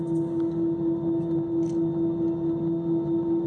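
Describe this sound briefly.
Airliner jet engines at taxi power, heard inside the cabin while the plane taxis after landing.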